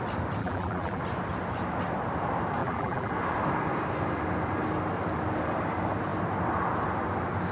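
Steady outdoor city ambience: a constant wash of distant traffic, with faint scattered light ticks.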